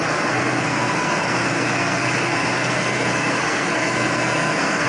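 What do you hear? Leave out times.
Knuckle boom truck's engine running steadily, powering the hydraulic grapple crane that is picking up brush, with a steady high whine over the engine noise.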